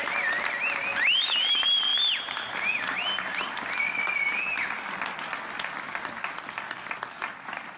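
Audience applauding, with several high whistles rising and falling over the clapping. The applause dies away toward the end.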